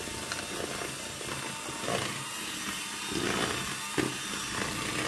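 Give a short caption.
Electric hand mixer running steadily, its beaters whirring through butter as icing sugar is creamed in for buttercream frosting.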